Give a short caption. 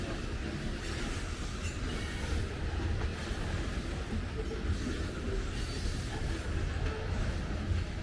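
Covered hopper cars of a freight grain train rolling past close by: a steady low rumble of steel wheels on rail, with irregular clicks and clanks as the wheels pass over the track.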